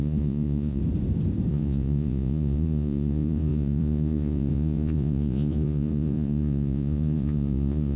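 Steady low rumble of engine and airflow noise inside a jet airliner's cabin in the last seconds of the landing approach, low over the runway before touchdown.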